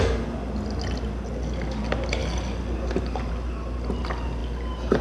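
Milk being poured from a carton, first into a glass bowl and then into a small carton used as the measuring cup, with a faint trickle and small knocks of the cardboard. A brief, sharper noise comes about five seconds in.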